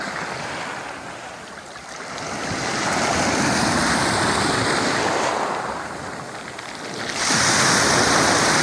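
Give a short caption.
Sea waves breaking and washing up a pebble beach.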